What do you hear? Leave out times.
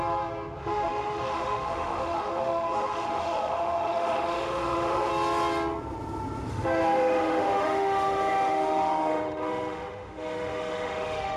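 BNSF freight locomotive's air horn sounding a chord in a series of long blasts as the coal train approaches and passes, over the low rumble of the diesel locomotives.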